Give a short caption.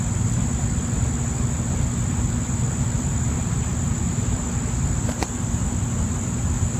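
A steady, high-pitched chorus of insects, such as crickets, in a late-summer yard, starting abruptly just after the opening and holding an even, unbroken pitch.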